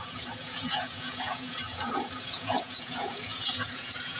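Chopped onions and ginger-garlic paste sizzling in hot oil in a non-stick karahi. A plastic spatula stirs them, scraping and tapping the pan with a few sharp clicks in the second half.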